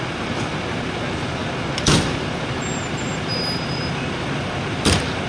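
Steady idling of a fire department rescue ambulance, with two sharp bangs about three seconds apart.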